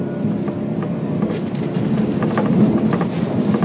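Interior running noise of a JR 185-series electric train at speed: a steady rumble of wheels on rail, with scattered light clicks from the track in the second half.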